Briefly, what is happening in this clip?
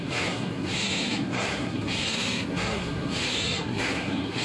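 Bhastrika (bellows breath): rapid, forceful breaths in and out through the nose, each a short hissing puff, repeated in an even, steady rhythm.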